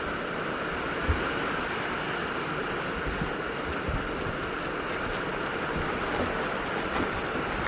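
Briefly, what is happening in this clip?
Steady hiss of rain falling.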